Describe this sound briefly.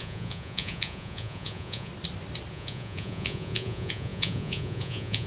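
Persian cat eating wet sardine cat food off a spoon: faint, irregular clicks of chewing and licking.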